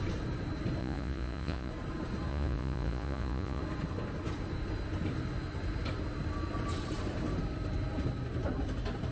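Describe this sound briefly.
Industrial plastic shredder with a 37 kW motor running under load while it chews up polypropylene raffia (woven bags and jumbo bags): a steady heavy rumble with a constant hum, and a few brief clicks.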